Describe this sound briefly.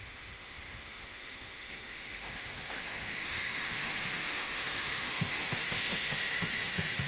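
DT668 steam locomotive approaching and passing, its steam hiss building to a peak.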